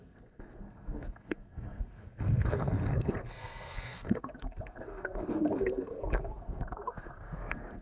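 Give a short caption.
A scuba diver breathing through a regulator underwater.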